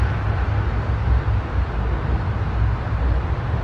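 Steady outdoor background noise: a low, unsteady rumble with an even hiss over it.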